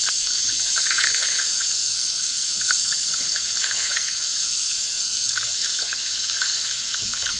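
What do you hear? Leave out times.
A wooden cedar canoe being paddled on a calm river: soft water sounds from the paddle strokes over a steady high hiss.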